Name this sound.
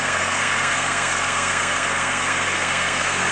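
tractor engine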